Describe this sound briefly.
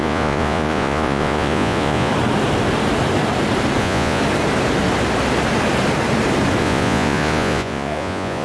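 Steady rushing noise of river floodwater pouring through town streets.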